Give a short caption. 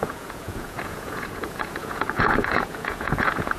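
Irregular clusters of clicks, scrapes and crackles close to the microphone of the action camera in the landed plane's nose.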